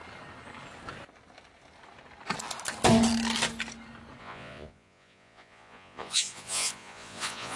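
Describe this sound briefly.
A car tyre rolling over and crushing one object after another, starting with a wrapped sweets packet.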